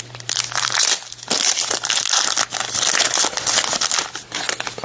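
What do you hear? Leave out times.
Foil wrapper of a 2006 Bowman baseball card pack crinkling and tearing as it is opened by hand, in a quick irregular run of crackles.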